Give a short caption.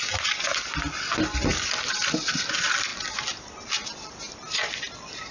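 Clear self-adhesive laminating sheet and paper crinkling and crackling as they are handled and pressed flat by hand.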